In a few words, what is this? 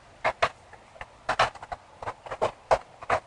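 ticking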